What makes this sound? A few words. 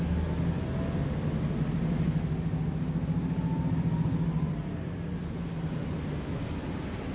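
bus engine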